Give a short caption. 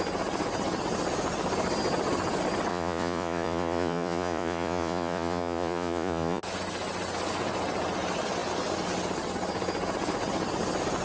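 Helicopter in flight: dense rotor and engine noise with a steady high turbine whine.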